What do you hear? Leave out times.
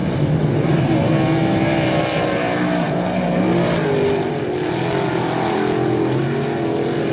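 Engines of several dirt-track race cars running around the oval, overlapping, their pitch rising and falling as they accelerate and pass.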